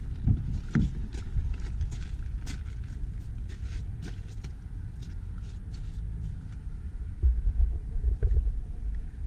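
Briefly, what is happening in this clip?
Low, steady rumble of wind and handling noise on a handheld camera's microphone, with scattered knocks and clicks.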